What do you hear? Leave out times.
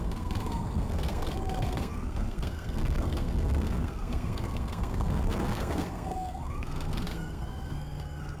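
Police car siren in wail mode.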